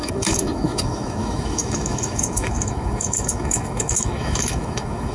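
Small clicks and taps of hands working plastic trim and a thin wire, with one sharper click about half a second in and scattered light ticks after it.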